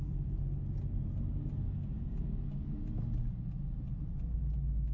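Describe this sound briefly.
Dodge Charger 3.5 driving on a road: a steady low rumble of engine and tyres, with faint passing tones, scattered light clicks and a few brief hissing swells.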